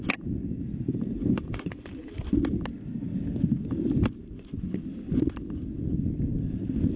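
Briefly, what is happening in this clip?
Stunt scooter's wheels rolling over skatepark ramps: a steady low rumble broken by frequent sharp clacks and knocks as the scooter hits transitions and lands.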